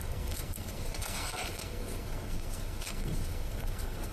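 Small clicks and light scraping from a miniature model-engine carburettor and its flange being handled and turned in the fingers, with a quick run of scratchy clicks about a second in and one sharper click about three seconds in.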